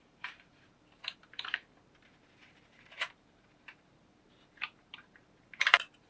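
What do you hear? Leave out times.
Scattered light clicks, taps and short scratches from a steel scribe and a 3D-printed plastic fan grille being handled against an aluminium angle bracket while the mounting hole is marked.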